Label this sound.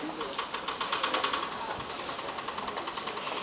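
railway platform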